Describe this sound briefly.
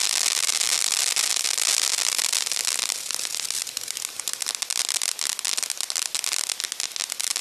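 A firework ground fountain burning with a steady hiss.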